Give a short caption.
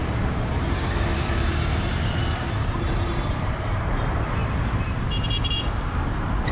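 Town traffic heard from a moving car: a steady engine and road rumble, with vehicle horns tooting several times.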